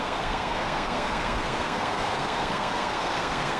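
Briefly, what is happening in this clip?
Small waves breaking and washing up a sandy beach.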